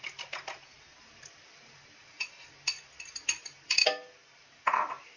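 Egg and chia-seed mixture being beaten with a utensil in a glass bowl: a quick run of light clinks against the glass, then several separate sharp taps on the bowl. A brief swish near the end as the mixture goes into the pan.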